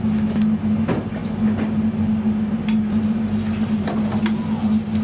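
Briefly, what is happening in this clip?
Metal ladle clinking and scraping against pots and a wok over a steady low kitchen hum.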